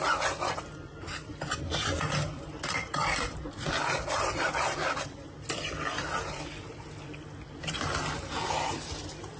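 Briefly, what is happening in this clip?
A spoon stirring and scraping in a cooking pot of biryani.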